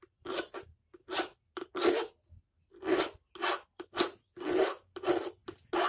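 A hand sharpening tool drawn across the cutter teeth of a Kuban petrol chainsaw's chain, about a dozen short grating strokes at roughly two a second. The teeth are being dressed back after being damaged by cutting into hidden metal.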